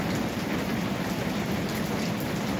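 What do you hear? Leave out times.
Steady rain falling on a tin roof, with scattered sharper ticks of single drops.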